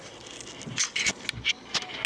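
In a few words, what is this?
camera handling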